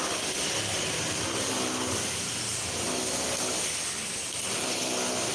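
Engine noise of passing road traffic, swelling and fading in several waves, with a couple of faint snips of scissors cutting herbs.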